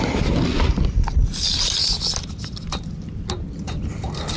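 Handling noise close to the microphone as an angler moves about in a kayak and works a fishing rod: rustling and scraping with many sharp clicks. A short hiss comes about two seconds in.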